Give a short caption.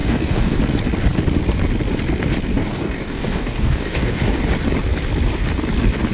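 Mountain bike riding down a snow-covered trail: a steady rumble and rattle from the bike and its tyres on the snow, with scattered sharp knocks.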